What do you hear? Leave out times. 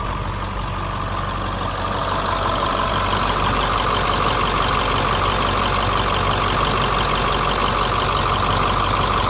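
1997 International 3800 school bus's diesel engine idling steadily, heard close with the hood open.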